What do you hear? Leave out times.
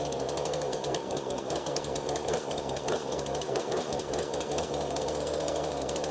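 Poulan Woodshark two-stroke chainsaw engine running on its first run after ten years in storage, the throttle feathered with small blips to keep it from dying.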